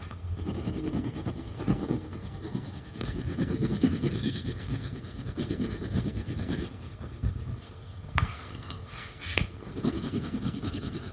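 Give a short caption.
Coloured pencil shading on paper: a faint scratchy rubbing that comes in stretches of strokes, swelling and fading.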